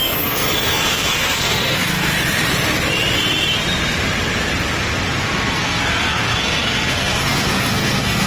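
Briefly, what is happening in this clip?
Road traffic going by.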